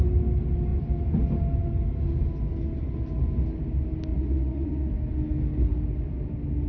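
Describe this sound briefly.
Cabin sound of a LEW MXA electric suburban train (HÉV) under way.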